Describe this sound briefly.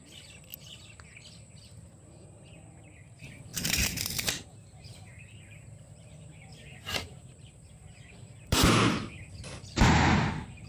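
Homemade bamboo toy gun.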